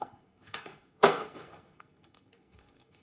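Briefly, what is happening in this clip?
Cellophane shrink wrap crinkling and tearing as a trading-card box is unwrapped and opened, with card packs rustling.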